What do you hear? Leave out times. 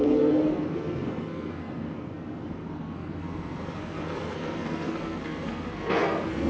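Modified Corvette LS V8 with long-tube headers, an X-pipe and a titanium exhaust, accelerating hard several times.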